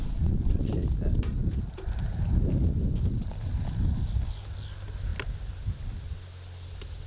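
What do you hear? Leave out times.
A bee smoker's bellows squeezed in a few puffs.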